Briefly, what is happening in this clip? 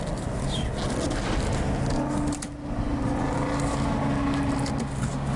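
A car engine running steadily close by, with three sharp metal clanks from a clothing donation bin's drop chute being worked by hand.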